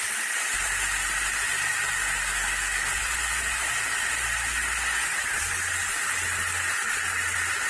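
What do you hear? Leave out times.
Chicken pieces frying in hot oil in a pan: a loud, steady sizzle that eases slightly over the half minute.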